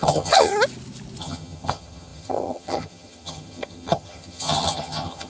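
Shetland sheepdog puppy giving a sharp, high yelp about half a second in, its pitch wavering, followed by a few quieter, shorter yips and scuffles.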